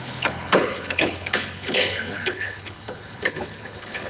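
Steel pick clicking and scraping against a corroded, jammed-on brake hose retaining clip at its bracket as it is pried loose: a run of small irregular metal clicks, with a sharper clink about three and a half seconds in.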